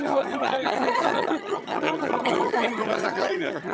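Several people talking over one another in overlapping, lively conversation: crowd chatter.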